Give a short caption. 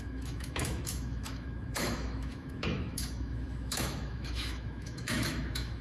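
Aluminium underarm crutches knocking down on stair treads and a sneaker landing as a person hops up a staircase one step at a time without weight on one leg.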